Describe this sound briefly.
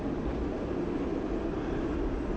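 A tram passing close by.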